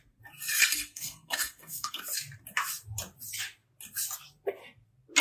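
Steel float scraping wet cement mortar on concrete stair steps: a dozen or so short, uneven strokes, the loudest about half a second in and near the end.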